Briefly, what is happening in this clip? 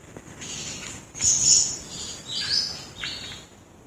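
Swallows twittering.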